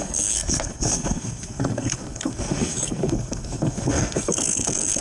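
Ice boat's steel runners rumbling over lake ice at speed, with a steady low rumble, irregular ticks and crackles, and a high hiss that swells and fades.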